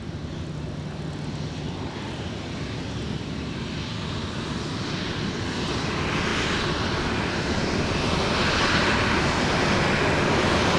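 Airplane approaching, its engine noise growing steadily louder through the whole stretch.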